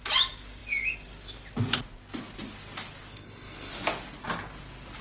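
Things being moved about in a kitchen cupboard: a clatter, a short high squeak about a second in, a heavier knock just before two seconds, then a few lighter knocks.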